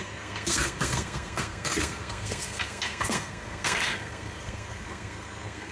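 About ten light, sharp clicks and taps over the first four seconds as a laptop motherboard and small metal tools are handled at a repair bench. A faint steady hum stays under them.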